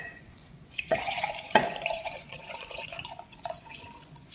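Milk being poured from a glass measuring cup into a ceramic mug, trickling and splashing, with a couple of sharp clinks in the first two seconds.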